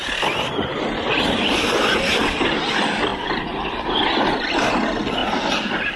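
1/8-scale electric RC trucks driving: motors and drivetrains whining and surging with the throttle, swelling and fading several times, with tyres running over grass.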